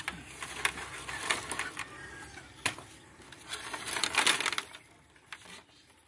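Scattered light knocks and clicks, with some rustling, from hand work at the wall on bamboo scaffolding. The sound fades out near the end.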